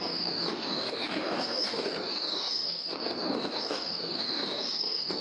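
Many fireworks going off at once: a continuous crackle with many sharp bangs. Over it a high whistle slides down in pitch and repeats about once a second.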